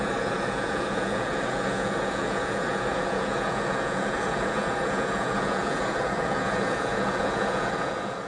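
Handheld gas blowtorch burning with a steady rushing hiss as it flame-dries a freshly thrown clay bowl on the potter's wheel; the torch shuts off near the end.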